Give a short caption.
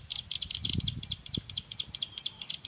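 Bird call played back as a trapping lure.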